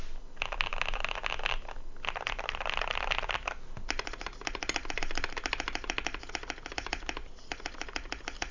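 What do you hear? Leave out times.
Typing on a TKD Cycle7 Void Elf custom mechanical keyboard with lubed SP Star Meteor Orange switches, an aluminium plate and PBT keycaps. It is a dense stream of keystrokes in runs.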